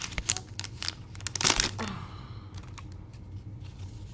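Foil trading-card booster pack wrapper crinkling and tearing, a quick run of sharp rustles over the first two seconds, loudest just before the two-second mark, then quieter handling of the cards with a few light clicks.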